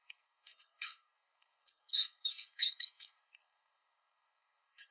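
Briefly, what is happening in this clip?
Mouse squeaking: short, high-pitched squeaks in five quick clusters of two to six each.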